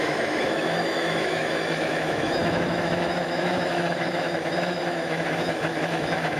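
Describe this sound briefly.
Drone's electric motors and propellers, picked up by its onboard camera, making a steady, loud buzzing whine with small shifts in pitch as the throttle changes.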